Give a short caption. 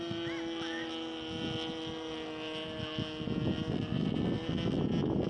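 Radio-controlled Zlin Z-50 model aeroplane's OS rotary engine droning at a steady pitch as the model flies overhead.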